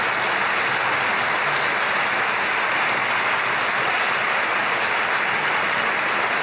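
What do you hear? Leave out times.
Concert hall audience applauding.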